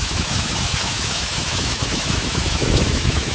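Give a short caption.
Waterfall pouring down close at hand: a steady rush of falling water and spray, with an uneven low rumble underneath.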